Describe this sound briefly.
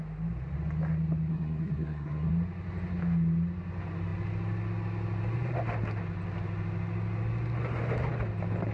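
Jeep Grand Cherokee engine working under load as the 4x4 crawls up a steep rocky climb.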